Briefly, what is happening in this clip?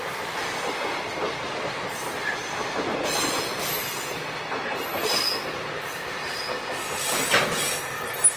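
A long freight train of container flatcars rolls past at close range.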